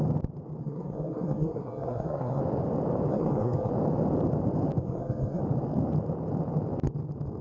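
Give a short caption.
Steady rumbling road noise from riding an electric skateboard: wheels rolling on pavement, with wind on the microphone.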